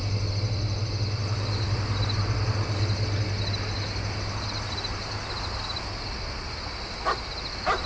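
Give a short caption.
Night ambience of crickets chirping steadily.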